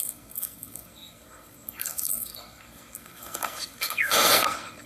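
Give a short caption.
Several short bursts of splashing as a hooked fish is pulled through the pond water and lifted out on a fishing rod.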